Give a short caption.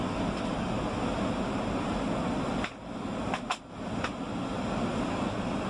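Steady cabin roar of a Boeing 757-300 airliner on approach, jet engines and airflow heard from inside the cabin.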